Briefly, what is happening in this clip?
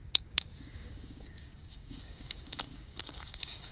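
Printed paper wrapper of a stick lollipop being torn open and peeled off by hand.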